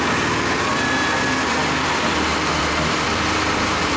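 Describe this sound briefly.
Heavy diesel engines running steadily with a constant low hum: a HOWO dump truck's engine driving the hydraulic hoist as it tips up its sand-loaded bed, with a wheel loader's engine working alongside.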